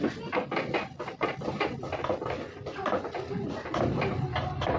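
A wooden spoon stirring and scraping inside a pressure cooker, making an irregular run of short clicks and scrapes against the pot.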